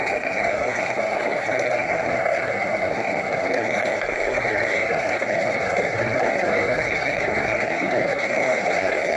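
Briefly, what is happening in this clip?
Steady rushing noise of wind and tyres, heard through a helmet-mounted camera on a road bike while riding.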